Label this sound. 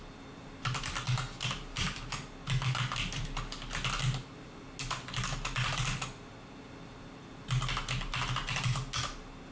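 computer keyboard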